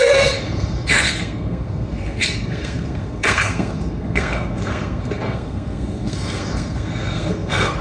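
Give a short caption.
A man laughing in short, separate bursts.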